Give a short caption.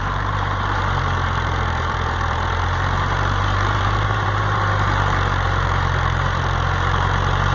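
Old Fiat tractor's diesel engine running steadily under load, pulling a tine cultivator through cloddy ploughed soil.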